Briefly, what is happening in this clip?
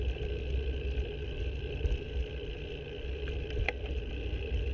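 Wind buffeting and road rumble picked up by a camera on a moving bicycle, steady throughout.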